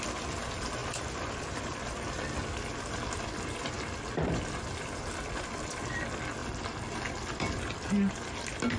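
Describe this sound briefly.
Thick marinara sauce pouring and plopping out of a glass jar into an enameled Dutch oven of browned ground beef and onions, over a steady low hiss.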